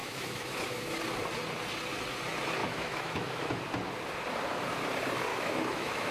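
Steady rushing noise with a faint low hum from the machinery and steaming cooking kettle of a sausage kitchen.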